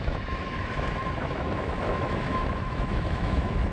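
Jet engines of an Emirates Boeing 777 rolling out after landing, a steady high whine over heavy wind rumbling on the microphone.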